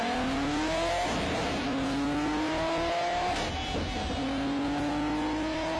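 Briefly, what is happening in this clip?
Porsche 996 Turbo's twin-turbo flat-six, fitted with anti-lag, revving and pulling away with crackling exhaust.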